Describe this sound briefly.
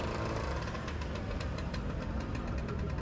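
Motor scooter engines passing one after another, the pitch rising and falling as each goes by.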